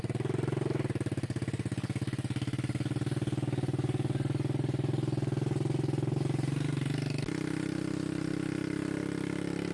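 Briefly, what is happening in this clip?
Motorcycle engine running under way, heard close up from the pillion seat on a rough dirt road. The engine note holds steady.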